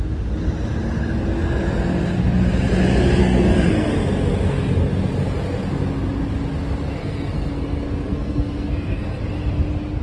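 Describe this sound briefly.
Road traffic on a city avenue: a steady rumble of cars and buses.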